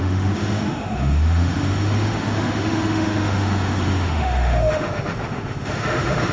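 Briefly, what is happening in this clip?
Diesel engine of a loaded Mitsubishi Fuso truck running hard on a muddy dirt road.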